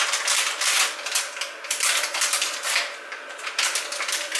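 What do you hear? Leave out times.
A kitchen cupboard door clicking open with two sharp knocks.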